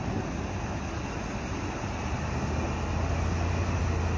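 Diesel engine of a heavy multi-axle truck crane running under load as it creeps up onto a lowboy trailer: a steady low drone that grows louder in the second half.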